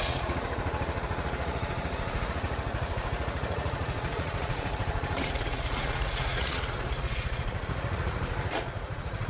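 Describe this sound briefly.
Coleman CT200U mini bike's single-cylinder four-stroke engine running steadily, freshly started on the choke.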